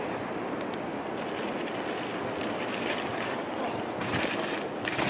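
Steady wind noise on the microphone, then a mountain bike coming down a muddy, snowy trail, its tyres tearing through the mud as it passes close near the end.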